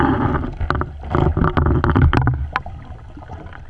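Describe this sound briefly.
Scuba divers' exhaled air bubbling out of their regulators, heard underwater through a camera housing over a steady low rumble.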